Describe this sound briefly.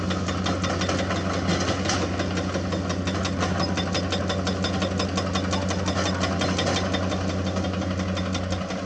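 Hydraulic rock breaker on a CAT 336D excavator hammering limestone in rapid, continuous blows over the steady running of the excavators' diesel engines.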